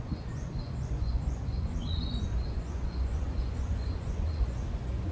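A small songbird singing a quick series of short, high two-note phrases, repeated about twice a second for nearly five seconds, with one louder rising note a little after two seconds in. A steady low rumble of background noise sits underneath.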